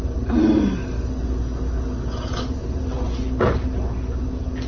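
A ceramic coffee mug set down on a wooden cutting board with one sharp knock, over a steady low room hum.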